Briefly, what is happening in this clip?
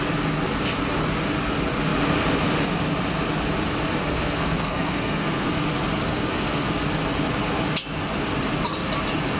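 Steady factory machine noise with a low droning hum.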